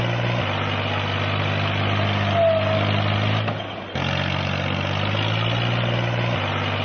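Fiat 480 tractor's three-cylinder diesel engine running steadily under load while towing a thresher, with a brief dip about four seconds in.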